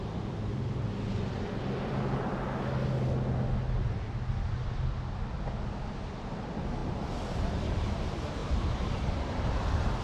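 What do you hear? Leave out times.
Wind rushing over an action camera's microphone.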